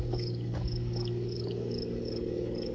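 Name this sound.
cricket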